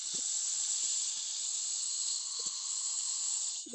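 Steady hiss of noise with faint low knocks underneath, dropping away near the end: the sound track of a Facebook video playing back on a phone.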